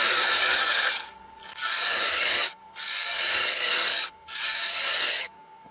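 Small carbide cutter on a hooked hollowing tool scraping the inside of a spinning sycamore vase on a wood lathe, undercutting under the rim. One long cut is followed by three shorter cuts of about a second each with brief pauses. The cutting stops about five and a half seconds in, leaving only a faint steady hum from the lathe.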